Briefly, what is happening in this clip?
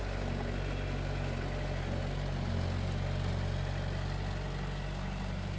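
Bobcat 773 skid-steer loader's diesel engine idling just after start-up.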